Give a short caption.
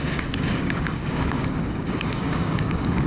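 Storm surf rolling in and breaking against a rock jetty, with wind buffeting the microphone as a steady low rumble. Faint short ticks come through now and then.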